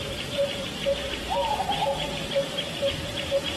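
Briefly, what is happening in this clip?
Wildlife ambience.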